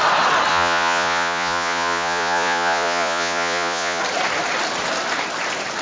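Audience applauding after a punchline, loudest at the start and slowly dying down.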